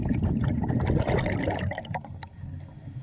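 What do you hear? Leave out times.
Scuba diver breathing through a regulator, heard underwater.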